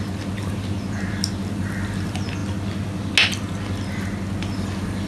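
Close-up eating sounds of a man eating curry with his fingers, with one sharp mouth smack a little over three seconds in, over a steady low hum.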